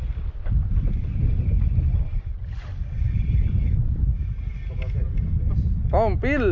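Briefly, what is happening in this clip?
Wind buffeting the microphone on an open boat at sea: a loud, steady low rumble.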